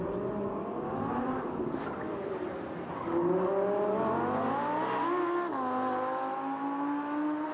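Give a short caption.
Lamborghini Huracán LP610-4's mid-mounted V10 revving hard on a track, its pitch climbing and dropping back several times as it accelerates, lifts and accelerates again.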